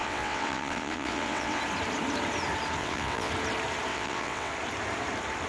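Steady outdoor rushing like flowing water, with wind rumbling on the microphone.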